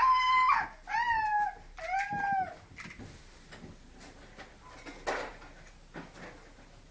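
A toddler's three high-pitched, drawn-out vocal calls in quick succession, the later two falling in pitch at the end, followed by light scattered clicks of plastic building blocks being handled.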